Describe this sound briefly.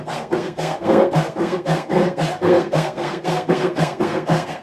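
Hand saw cutting through a wooden block with quick, even back-and-forth strokes.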